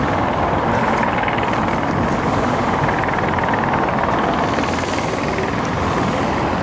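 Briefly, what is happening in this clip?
Airbus A400M's four Europrop TP400-D6 turboprop engines running with their eight-bladed propellers turning: a loud, steady drone.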